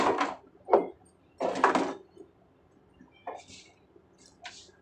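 Jars and plastic containers handled on a kitchen shelf: a handful of short knocks and scrapes as they are picked up and set down, the loudest in the first half.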